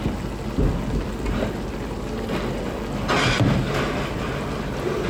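Stir-fry vegetables in soy sauce sizzling steadily in a steel wok, with a loud knock about three seconds in as a pile of egg noodles goes into the wok.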